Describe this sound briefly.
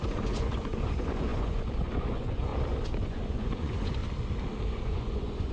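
Mountain bike descending a bumpy dirt trail at speed: wind buffeting the microphone, tyres rolling over dirt, and scattered knocks and rattles from the bike over bumps. The sound grows steadily louder as the ride goes on.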